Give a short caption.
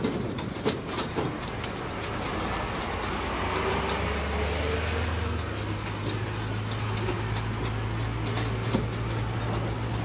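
Tourist road train running through town.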